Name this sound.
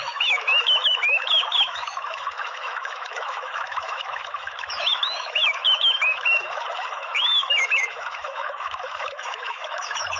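thrush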